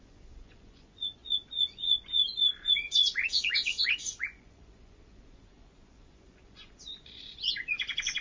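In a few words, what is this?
songbird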